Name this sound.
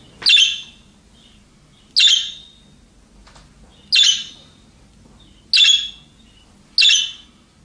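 budgie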